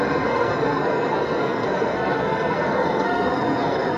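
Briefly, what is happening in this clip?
Handheld blowtorch flame running with a steady rushing hiss, held on a copper pipe joint to heat it for soldering.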